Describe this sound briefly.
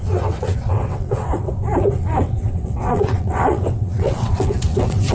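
Four-day-old Labrador puppies nursing and jostling for their mother's teats: many short squeaks and whimpers mixed with wet suckling clicks.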